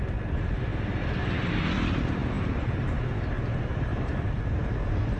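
Steady rumble of road and wind noise from a vehicle moving along a city street, with a faint steady whine.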